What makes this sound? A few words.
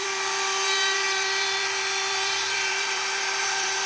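router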